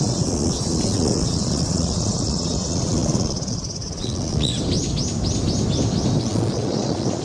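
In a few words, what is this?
cicada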